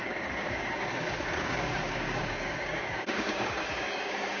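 Electric hand mixer running steadily, its beaters whirring through pumpkin cake batter in a glass bowl, with a brief dip about three seconds in.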